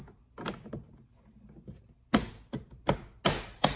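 Toyota Highlander's plastic liftgate trim cover being pressed back into place, with about five sharp plastic clicks and snaps in the second half as its clips seat into the hatch.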